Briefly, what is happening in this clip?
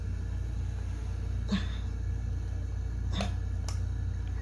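Wall light switches clicking a few times, sharp single clicks, as someone feels for the room light, over a steady low hum.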